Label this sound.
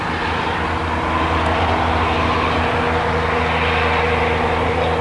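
machinery hum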